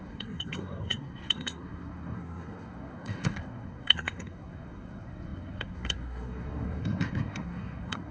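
Sharp metallic clicks and clinks of a steel tool and small parts against the aluminium housing and shaft of a brake vacuum pump as a shim is fitted and locked on the shaft, scattered irregularly over a steady low hum.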